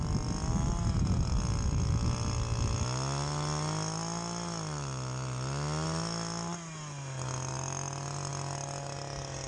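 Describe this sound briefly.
Petrol-engined ice auger running hard while drilling through lake ice.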